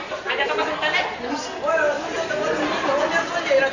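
Several people talking at once, their voices overlapping in a chatter.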